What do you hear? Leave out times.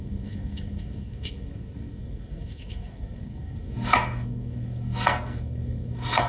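Chef's knife slicing fresh ginger into strips on a wooden cutting board.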